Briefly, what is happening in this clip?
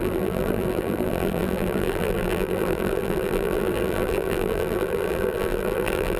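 Steady wind rushing over the microphone of a camera on a moving bicycle, mixed with road noise, unchanging throughout.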